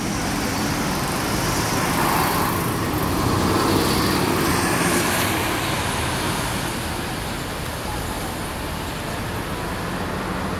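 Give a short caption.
Busy street traffic with a city transit bus pulling away through it.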